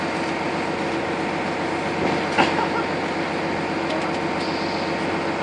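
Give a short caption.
Steady hum of a boat's engine running.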